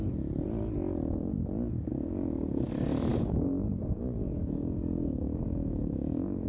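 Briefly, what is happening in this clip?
KTM 250 SX-F dirt bike's four-stroke single-cylinder engine running under load on a trail climb, its revs rising and falling continuously.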